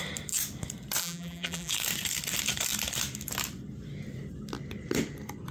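Clear plastic wrapping crinkling and tearing as a plastic heart-shaped toy capsule is unwrapped and handled. A few light clicks follow, with one sharp click about four and a half seconds in.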